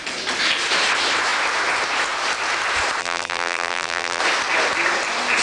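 A roomful of people applauding. The clapping breaks out all at once and then goes on steadily.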